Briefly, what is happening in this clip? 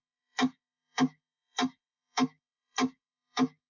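Wooden mechanical metronome ticking at 100 beats per minute.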